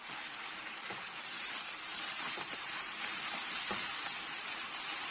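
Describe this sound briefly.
Swiss chard leaves frying in oil in a pan, a steady sizzle with a few light clicks as the leaves are turned.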